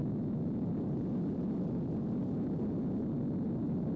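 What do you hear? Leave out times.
MD 530F Cayuse Warrior helicopter in flight: its single turboshaft engine and rotors make a steady drone with a constant whine.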